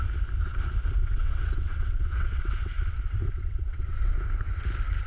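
Wind buffeting the microphone of a camera carried downhill on skis: a loud, steady low rumble from the rush of air at speed. Near the end a hiss rises over it, skis carving on snow.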